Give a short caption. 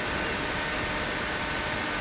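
Electric motor and propeller of an FPV Raptor model plane whining steadily under the rush of airflow over the onboard camera.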